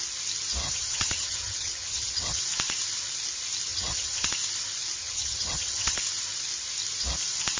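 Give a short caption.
Chicken pieces frying in hot oil in a pot, a steady quiet sizzle.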